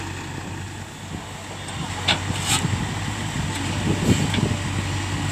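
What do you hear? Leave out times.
JCB 3DX backhoe loader's diesel engine running steadily, with irregular low clunks and rumbles and a few sharp metallic knocks as the backhoe bucket digs into the soil.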